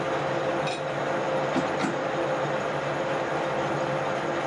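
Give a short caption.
Large milling machine running, a steady mechanical hum with a constant gear whine.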